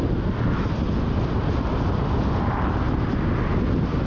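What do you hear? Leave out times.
Steady road noise of a car driving at speed: a low tyre rumble with wind on the microphone.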